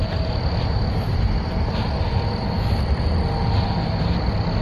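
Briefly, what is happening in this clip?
Night chorus of frogs and insects: a steady high-pitched call that never stops.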